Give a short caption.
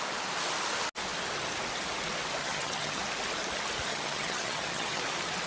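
Shallow, rocky stream rushing and splashing over stones in a steady, loud flow.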